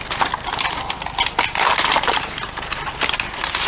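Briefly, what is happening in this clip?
Small cardboard candy box being opened by hand, with irregular tearing of the flap and crinkling and rustling of the wrapped mints inside, as a run of scattered crackles.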